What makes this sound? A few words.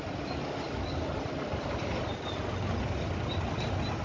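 motorcycle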